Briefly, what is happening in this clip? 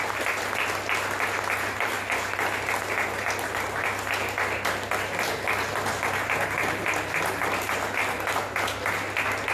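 A small group of people clapping steadily by hand, with a low steady hum underneath.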